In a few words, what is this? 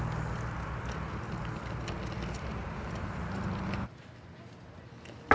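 door knock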